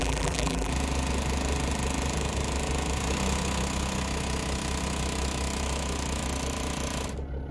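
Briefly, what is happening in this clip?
Pneumatic air hammer rattling rapidly against the threaded gland nut of a dump truck's hoist cylinder, driving it round to tighten the leaking packing.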